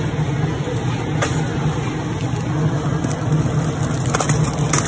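Steady low hum of a grocery store's frozen-food aisle, from the open freezer cases and the store around them. Near the end come a few short crinkles as a hand takes a plastic-wrapped tray of frozen hash browns from the case.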